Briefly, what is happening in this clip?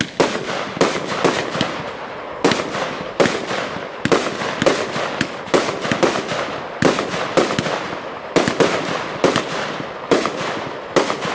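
Piromax PXC346 7-in-1 firework compound cake firing in rapid succession.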